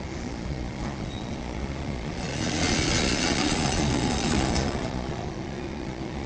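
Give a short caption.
Loaded double-deck car-carrier freight wagons rolling past close by, their wheels rumbling steadily on the rails.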